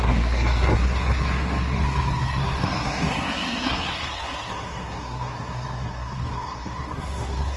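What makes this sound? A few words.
truck engine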